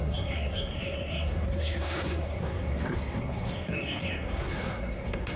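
Masking tape pulled from the roll and torn off with a short rasp about two seconds in, then handled and pressed onto a plastic tool case lid with a few light clicks; faint bird chirps in the background.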